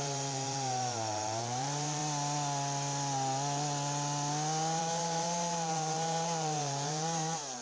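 Stihl MS170 two-stroke chainsaw running at full throttle while cutting into wood. The engine pitch sags briefly under load about a second in and then holds high. Near the end it drops off steeply as the throttle is released.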